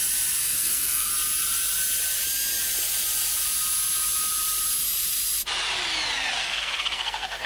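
Corded jigsaw running as it cuts through a wooden board, a steady high whine. About six seconds in the sound changes abruptly, and the motor's pitch falls away while the level pulses and fades.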